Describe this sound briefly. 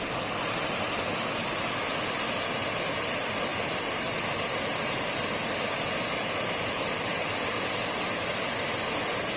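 Waterfall cascading over several rock ledges into a pool.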